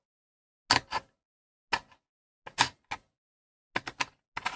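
Short clicks and taps of a small screwdriver and screws being handled on a transceiver's mounting screws, in small clusters about once a second.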